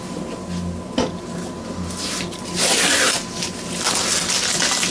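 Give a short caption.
Masking tape being peeled off the edges of a watercolour sheet, in several rasping pulls with quieter tearing between.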